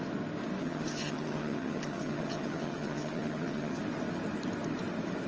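Sheet of origami paper being folded and creased by hand on a tabletop: a few faint crinkles and light taps over a steady background hiss.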